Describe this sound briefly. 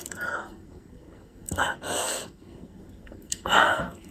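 About five short, breathy puffs of air drawn in and blown out through the mouth, a person hissing against the burn of spicy ramen while eating.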